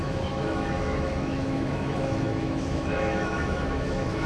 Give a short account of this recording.
recorded at the market with church bells, in the framework of the EBU sound workshop